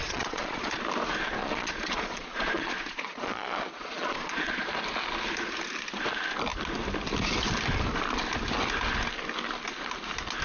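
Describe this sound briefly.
Mountain bike riding down a rough dirt trail: tyres rolling over rock and dirt, with frequent knocks and rattles from the bike over the rough ground.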